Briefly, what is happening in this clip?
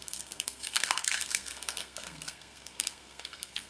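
Thin plastic wrapping on a pair of AA batteries crinkling and tearing as it is cut and peeled off by hand, with small clicks of the batteries.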